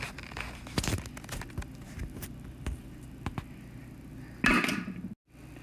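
Scattered small clicks and rubbing, then one sharp, loud pop from a red dome popping about four and a half seconds in. The pop rings briefly and cuts off suddenly.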